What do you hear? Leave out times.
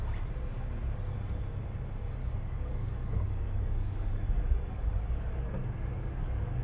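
Outdoor ambience: a steady low rumble, like wind on the microphone or distant traffic.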